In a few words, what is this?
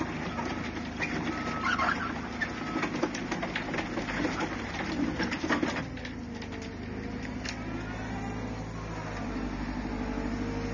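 crusher bucket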